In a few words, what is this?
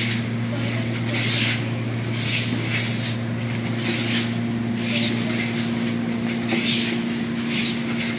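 clothing rustle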